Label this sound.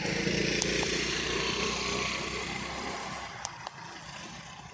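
engine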